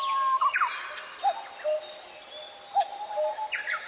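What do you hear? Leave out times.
Birds calling.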